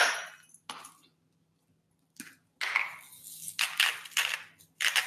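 Hand-twisted salt grinder grinding salt over a bowl: a run of about six short, gritty rasping strokes in the second half, after a brief scraping sound near the start.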